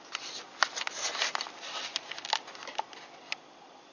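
Handling noises: irregular rustling and light clicks, scattered over about three and a half seconds, then quiet room tone.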